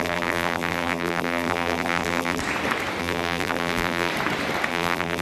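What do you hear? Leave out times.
Audience applauding, a steady, dense clapping throughout, with a few faint voices mixed in.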